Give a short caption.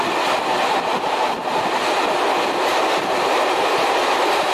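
Local stopping passenger train running along the track as it pulls away from a station, heard from inside the carriage: steady noise of the wheels on the rails.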